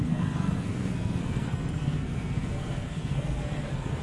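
Traffic in a jam: the engines of a van and cars stopped close by idling, a steady low hum.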